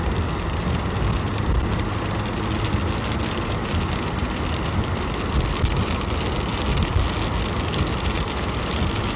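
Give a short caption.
Steady road noise inside a moving car as its tyres run through slush and hail on the road surface, a low rumble under a hiss. Many small ticks of rain or hail hit the windshield.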